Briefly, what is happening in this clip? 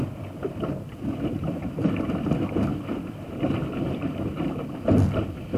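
Water rushing and splashing along the hull of a Lightning sailing dinghy under way, heard close from the foredeck, with wind on the microphone. A steady wash broken by small knocks.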